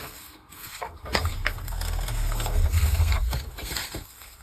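Papers being handled on a craft table: light rustling and small taps, with a low rumble from about a second in that lasts roughly two seconds.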